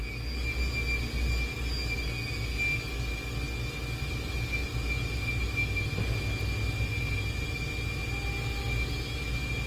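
Addison split heat-pump condensing unit running under startup, its compressor and VFD-driven condenser fans making a steady machine hum with a steady high-pitched tone over it.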